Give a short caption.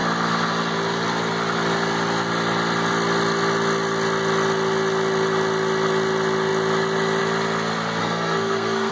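A 50cc youth ATV engine held at high revs in a stationary burnout, its rear tyre spinning on wet, lubed ground.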